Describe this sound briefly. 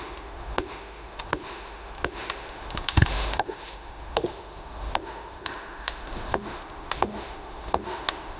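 A wooden mallet knocking on the back of an axe head, driving the axe along a split log.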